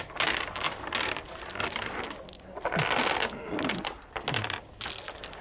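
Dominoes being shuffled face down by hand on a wooden table: a dense clatter of tiles clicking and sliding against one another, loudest about halfway through.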